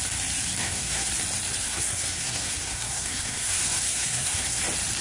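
Fish sauce and rendered pork fat sizzling steadily in a very hot clay pot, with a heap of sugar just added to it.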